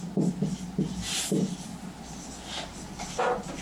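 Dry-erase marker writing on a whiteboard: faint, short strokes of the felt tip rubbing the board, the clearest about three seconds in.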